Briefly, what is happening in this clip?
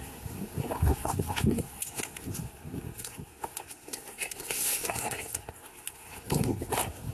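Footsteps on rough stony ground, an uneven run of crunches and knocks, with wind buffeting the microphone.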